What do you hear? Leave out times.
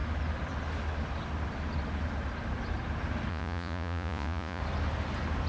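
Distant Piper PA-28-140 Cherokee's four-cylinder Lycoming engine and propeller running steadily at low taxi power, a constant low drone.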